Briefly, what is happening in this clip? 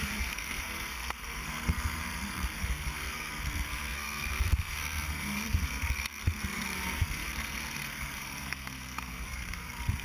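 Racing go-kart engine heard on board, its pitch climbing and falling again and again as it is accelerated and backed off through the turns. Wind rumbles unevenly on the microphone underneath.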